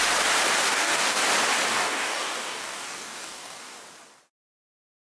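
Small waves breaking and washing up a sand beach, a steady surf hiss that fades out and is gone about four seconds in.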